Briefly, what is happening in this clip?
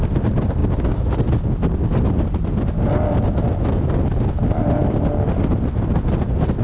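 Heavy wind buffeting on a car-roof-mounted camera's microphone at road speed, over a low steady rumble from the moving car.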